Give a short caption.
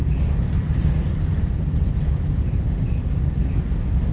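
Steady low rumble and noise aboard a car ferry under way.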